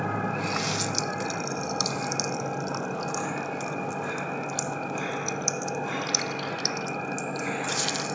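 Water dripping onto a steel plate as handfuls of salted grated cabbage and carrot are squeezed by hand, faint, with scattered small drips throughout.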